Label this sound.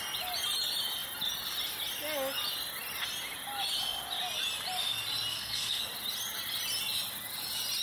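birds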